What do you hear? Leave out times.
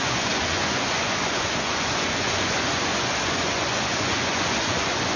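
Muddy floodwater rushing in a steady torrent through piled logs and debris.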